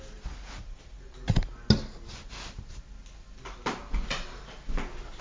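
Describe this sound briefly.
Scattered knocks and clicks as toy die-cast cars and trucks are handled and set down.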